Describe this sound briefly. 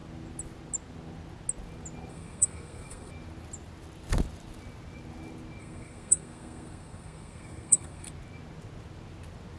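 Small songbirds calling: many short, high chips scattered throughout.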